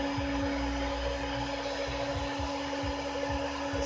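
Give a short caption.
A small electric motor running steadily with rushing air and a constant hum.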